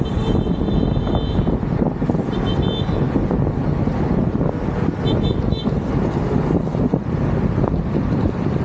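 Steady road and traffic noise on a ride, with most of the sound low down. A thin, high tone comes three times: for about two seconds at the start, then briefly about two and a half seconds in and again about five seconds in.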